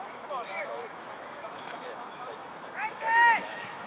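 Voices shouting across an outdoor soccer field: short calls about half a second in, then one loud, drawn-out shout about three seconds in, over steady open-air background noise.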